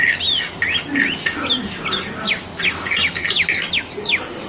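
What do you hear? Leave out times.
Small birds chirping busily, many short chirps overlapping without a break, with a few light clicks mixed in.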